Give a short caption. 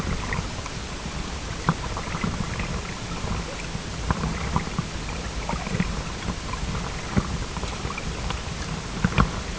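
Water lapping against the hull of a small boat, a low sloshing rumble broken by scattered small knocks and ticks.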